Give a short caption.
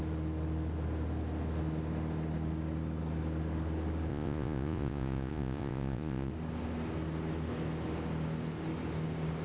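Piper PA-28 Warrior's four-cylinder Lycoming engine and propeller running steadily, heard inside the cabin during takeoff and climb-out, a loud even drone with no break.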